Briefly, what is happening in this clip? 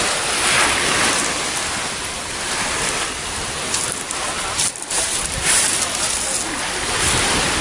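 Surf washing onto a pebble beach, swelling and ebbing.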